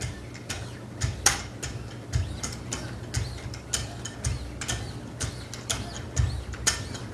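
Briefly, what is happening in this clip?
Lapping-film holders on a guided Wicked Edge sharpener stroking along a clamped knife edge at the 1-micron stage.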